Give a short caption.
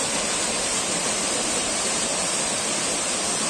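Waterfall pouring down a rock face into a pool: a loud, steady rush of falling water.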